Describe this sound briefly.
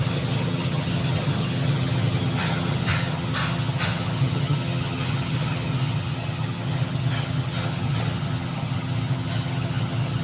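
Dry coffee huller running steadily: a constant low motor hum under an even hiss of beans and husk moving through the hulling drum.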